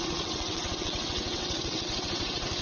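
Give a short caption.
Homemade table circular saw running steadily, its spinning blade ripping lengthwise through teak logs. A steady hum runs under a harsh cutting hiss that changes abruptly several times.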